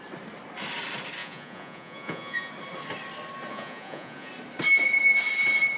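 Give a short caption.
Virginia Railway Express commuter train cars rolling slowly past, rumbling, with their steel wheels squealing.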